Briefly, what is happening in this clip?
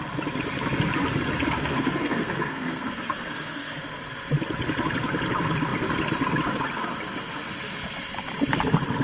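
Scuba regulator breathing heard underwater.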